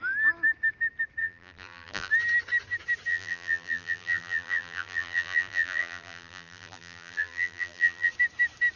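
A person whistling short, rapid notes at one high pitch, about five a second, in three runs, calling a litter of corgi puppies to come. A single sharp knock sounds about two seconds in.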